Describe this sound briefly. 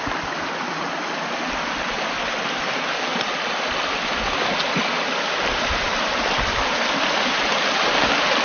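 Shallow river water rushing over a gravel and rock riffle along a bank: a steady, even rush that grows gradually louder.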